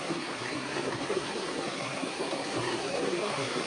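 A shallow, rocky stream rushing steadily over boulders.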